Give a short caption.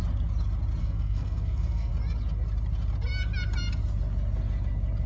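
A 1972 Dodge Charger's engine running steadily, heard from inside the cabin as a loud, even low rumble with no revving.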